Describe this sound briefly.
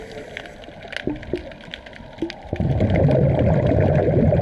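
A diver breathing through a scuba regulator, heard underwater.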